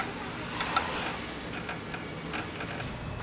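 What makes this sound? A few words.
chopsticks and ladle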